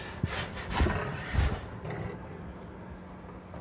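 Wooden pizza peel scraping along the pizza stone as it is slid under a baked pizza to lift it out of the oven: a few short scrapes in the first two seconds, then quieter.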